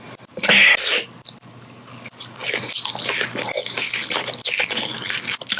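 Close-miked wet mouth sounds of chewing soft gummy candy, crackly and smacking, with two short, very loud bursts: one about half a second in and one at the end.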